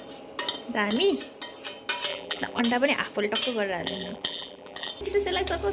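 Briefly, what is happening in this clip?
Metal spoon scraping and clinking against a stainless steel pan as instant noodles are scraped out onto a plate, in quick irregular clicks.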